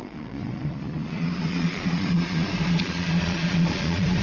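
Bambu Lab X1 Carbon 3D printer running a print: the stepper motors hum in low, shifting tones under fan hiss, growing louder over the first couple of seconds. One sharp click about three seconds in.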